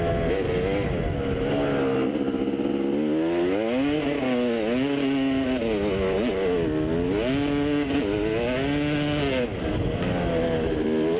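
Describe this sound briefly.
Dirt bike engine under way, its pitch climbing and dropping over and over as the rider works the throttle and shifts gears.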